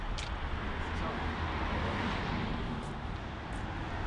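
Street traffic: cars driving past, a steady hiss of tyres and engines that swells about half a second in and eases a little near the end.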